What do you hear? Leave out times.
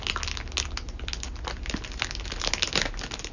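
Plastic wrapper of a packaged bread crinkling and rustling as it is handled and opened.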